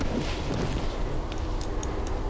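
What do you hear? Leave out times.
Grooming shears snipping through dog hair: irregular runs of short metallic clicks, with a few louder clinks, over a steady low hum.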